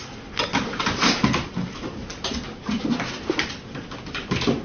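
Paws and claws scrabbling and knocking on a treadmill deck and wooden floor as a red fox and a wolf-like dog scuffle, in scattered light knocks with a few short low animal sounds.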